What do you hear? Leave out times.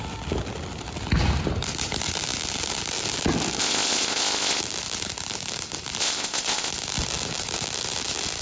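Ground fountain firework spraying sparks.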